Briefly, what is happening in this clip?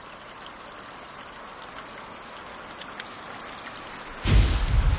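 Steady heavy rain with thunder.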